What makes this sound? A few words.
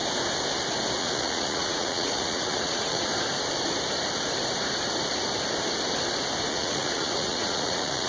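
stream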